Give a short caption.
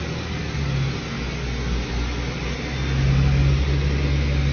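Borewell drilling rig running: a steady engine and compressor hum under a wide hissing rush.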